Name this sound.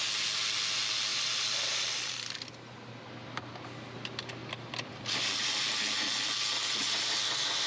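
cordless ratchet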